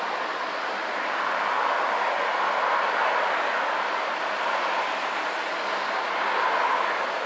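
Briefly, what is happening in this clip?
Dash 8 turboprop's engines and propellers running at high power as the airliner rolls along a wet runway.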